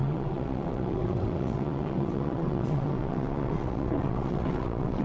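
Steady low hum of a navy ship's interior machinery and ventilation. A few short knocks from about three and a half seconds in, footsteps on steel ladder treads.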